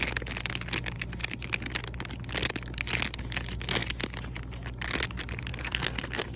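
Soft plastic packaging of a pack of wet wipes crinkling and crackling irregularly as it is squeezed and turned over in the hand, over a steady low hum.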